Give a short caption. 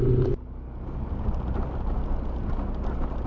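Yamaha Aerox 155 scooter's single-cylinder four-stroke engine running while the scooter is ridden.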